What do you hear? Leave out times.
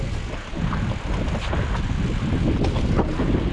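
Wind buffeting an action camera's microphone on a mountain bike riding singletrack, over rough tyre and frame rattle noise.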